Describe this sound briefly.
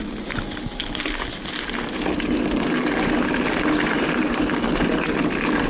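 Mountain bike tyres rolling on a gravel road.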